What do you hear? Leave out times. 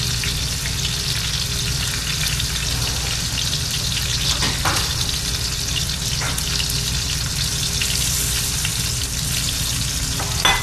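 Fish frying in oil in a stainless steel pan, a steady crackling sizzle, with a few sharp pops.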